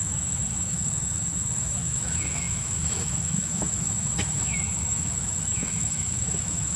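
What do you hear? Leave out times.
Steady high-pitched insect drone, unbroken throughout.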